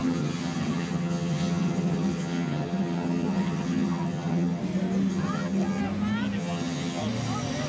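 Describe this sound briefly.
Several standard-class autocross cars racing on a dirt track, engines revving up and down as they accelerate and lift off.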